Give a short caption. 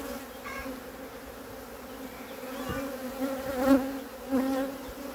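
Honeybees buzzing in a steady hum from an open hive as brood frames covered in bees are lifted out. Occasional sharp knocks ring out.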